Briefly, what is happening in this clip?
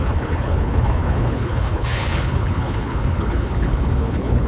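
Tractor-trailer backing slowly.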